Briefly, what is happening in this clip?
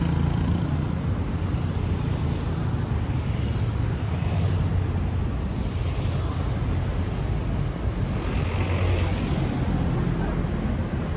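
Steady road traffic, with vehicle engines running and vehicles passing one after another in a continuous rumble.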